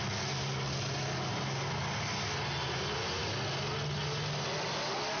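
Demolition derby car engines running hard and revving: a loud, continuous engine drone whose pitch steps up and down a few times.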